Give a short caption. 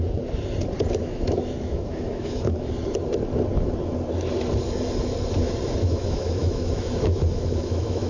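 Road bicycle coasting downhill and gathering speed.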